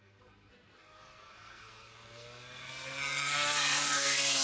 moto grand prix ... free practice three ... copse corner ... dpa 4060s to MixPre3 ...
East Midlands, England, United Kingdom, 28 August, 09:55